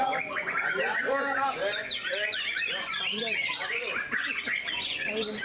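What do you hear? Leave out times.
White-rumped shama singing without a break: a fast, varied stream of whistled phrases, rapid trills and sliding notes.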